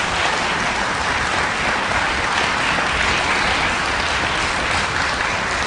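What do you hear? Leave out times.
Audience applauding, starting at once and holding steady.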